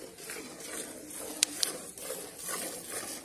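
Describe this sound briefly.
Hand-milking a cow into a steel pail.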